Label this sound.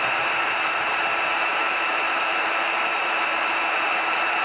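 drill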